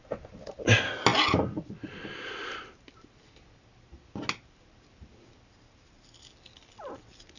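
Handling noises on a wooden desktop: a cluster of knocks and clatter about a second in, a short hiss just after, a single sharp click around four and a half seconds, and another knock near the end, as a screwdriver and a brass pipe fitting are picked up and used to tamp brass wool into the fitting.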